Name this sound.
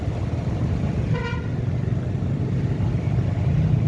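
motorcycle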